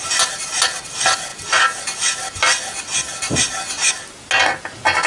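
Small plastic figure doll being handled and its soft plastic clip-on dress pulled off: light, irregular clicks and rubbing scrapes, with two sharper clicks near the end.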